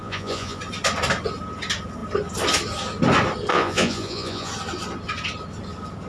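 Hands scrubbing shampoo lather into a bulldog's coat in a stainless-steel tub, with scattered rubbing and knocking sounds and two loud knocks a little past halfway, over a steady hum.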